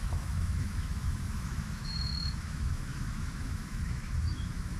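Outdoor insect chirring, typical of crickets, over a steady low rumble, with a single short high peep about two seconds in.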